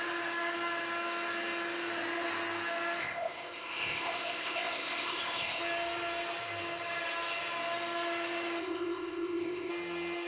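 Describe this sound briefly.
Handheld electric router running at speed, its bit rasping across the face of a long wooden board to flatten it. The high motor whine is steady, fading briefly a few times.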